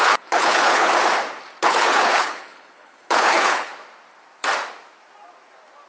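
M240B 7.62 mm machine gun firing five short bursts in quick succession, the last one very short, each trailing off in an echo; after that only a faint steady hiss.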